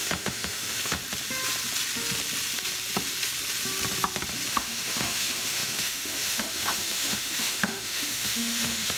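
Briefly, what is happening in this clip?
Raw ground beef sizzling as it starts to fry in a pan with onion and garlic, with a steady hiss. A utensil stirring and breaking up the meat makes scattered scrapes and clicks against the pan.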